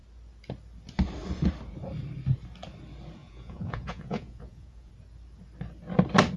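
Handling noise: a scatter of sharp clicks and knocks with a short rustle about half a second in, and the loudest knocks near the end.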